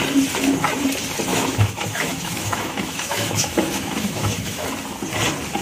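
Milk squirting from a Gir cow's teats into a steel pail during hand milking, in a steady rhythm of about two squirts a second.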